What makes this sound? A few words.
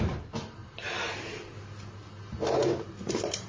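food chopper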